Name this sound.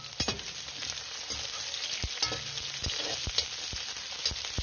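frying food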